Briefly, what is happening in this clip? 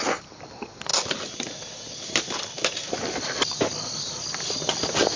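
Irregular sharp clicks, clinks and knocks of small hard objects, coming thick and fast, over a faint steady high-pitched hiss.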